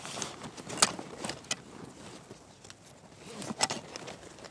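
Irregular clicks, scuffs and rustling, with a few sharp knocks, the loudest about a second in and near the end.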